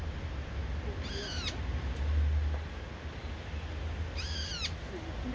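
Brown-eared bulbul calling: two short calls about three seconds apart, each rising then falling in pitch.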